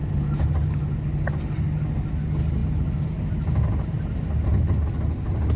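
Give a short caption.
Engine and road rumble heard from inside a moving vehicle. The low engine note shifts in pitch a couple of times, and small rattles and clicks come through now and then.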